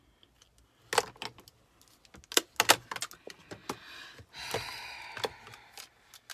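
Makeup cases and packaging being handled: a string of clicks and clacks as plastic compacts are closed, set down and picked up, with a short scraping rustle about four and a half seconds in as a boxed palette is handled.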